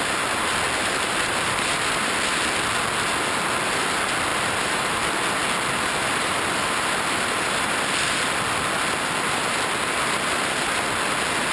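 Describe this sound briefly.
Steady, loud rush of airflow over the GoPro on an FPV flying wing in flight, with a faint, steady whine from the plane's motor and propeller.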